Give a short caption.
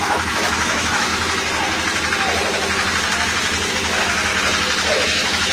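An engine running steadily at an even pitch, with faint voices over it.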